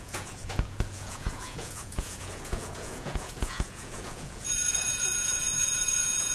SCHOOL CLASSROOM AMBIENCE
COLLEGE CLASSROOM ENVIRONMENT
Students in class, whispering and writing. Chairs and backpack zippers are heard, the bell rings.
AMBIENTE AULA ESCUELA
Alumnos en clase, susurran y escriben. Se escuchan sillas y cremalleras de mochila, suena el timbre.
class, classroom, college, school, students, university